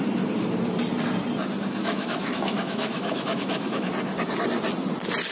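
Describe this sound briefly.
German Shepherd puppy panting.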